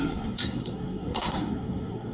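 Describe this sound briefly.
Crunching into a raw broccoli floret.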